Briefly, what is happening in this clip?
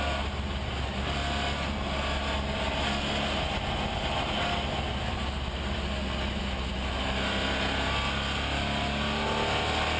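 AMC Javelin AMX race car's engine running hard, heard from inside the cockpit. Its pitch climbs under acceleration and falls back several times as the driver shifts and brakes.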